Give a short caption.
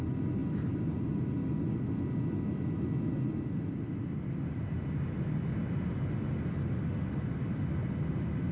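Jet airliner cabin noise heard from a window seat beside the wing: a loud, steady low rumble of the engines and airflow, with faint steady whining tones above it.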